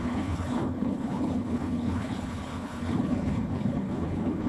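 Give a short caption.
Storm effects from a home-theater demo trailer played loud through a Sony HT-RT40 5.1 system: rain hiss over a steady deep rumble from the subwoofer, heard through the room.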